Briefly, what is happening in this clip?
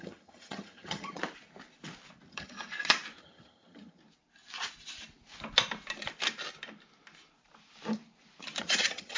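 Irregular clicks, clanks and taps of hand tools and sheet metal being handled at a workbench, in uneven bursts with short quiet gaps.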